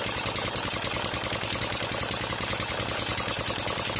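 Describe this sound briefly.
Old Petter diesel engine running at a steady speed, belt-driving a tube-well pump, with a fast, even knocking beat from its firing strokes.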